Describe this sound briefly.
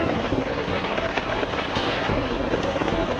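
Team of horses galloping with a stagecoach, a dense steady din of hoofbeats and rumble, with several revolver shots at irregular intervals.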